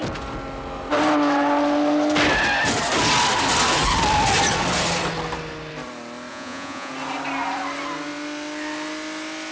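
Film car-chase sound of cars driven hard: engines revving high, with tyres squealing in the middle. Near the end a single engine note climbs steadily in pitch as the car accelerates.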